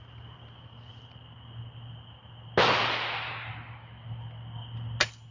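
Trigger of a Hatsan Bulltac semi-auto shotgun breaking under a pull gauge: one sudden sharp metallic snap about two and a half seconds in as the hammer falls on dry fire, ringing away over about a second. A smaller click follows near the end. The trigger breaks at a little over 3.5 pounds.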